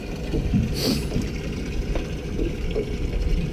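Steady wind rumble and water lapping around a small open boat, with a short high hiss about half a second in.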